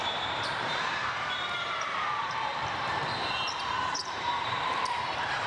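Volleyball tournament din in a large hall: sharp ball hits and bounces, from this rally and the courts around it, over a steady background of play and voices.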